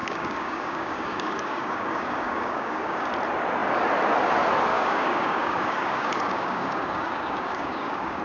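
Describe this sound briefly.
Road traffic noise.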